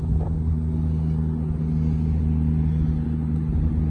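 A vehicle engine idling with a steady low hum that does not rise or fall, over the even rush of a mountain creek and waterfall.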